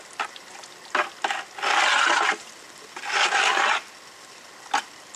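Mortar being scraped and stirred in a pail: two long, gritty scraping strokes about one and a half and three seconds in, with a few small clicks and knocks around them.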